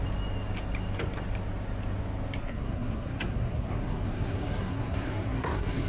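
Street-food kitchen work: scattered sharp clicks and clinks of metal racks and utensils over a steady low machine hum, the loudest click about five and a half seconds in.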